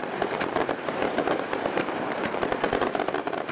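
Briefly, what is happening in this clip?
Daytime fireworks barrage: a dense, unbroken crackle of firecrackers and bangs.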